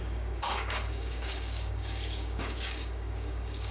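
Light, scattered rustles and clicks of artificial holly and pine stems being handled and pushed into a candle ring, over a steady low hum.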